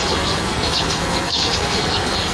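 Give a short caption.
Small birds chirping repeatedly.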